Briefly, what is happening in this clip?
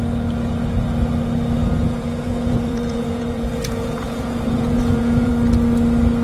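Diesel engine of a 110-ton truck-mounted crane running steadily under hydraulic load, with a steady two-note hum over the rumble, as the crane hoists and swings a 10,000 lb breaker.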